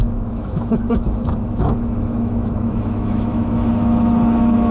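Outboard motor of a bass boat running steadily nearby, its hum growing louder through the second half as it comes closer. A few sharp knocks sound in the first two seconds.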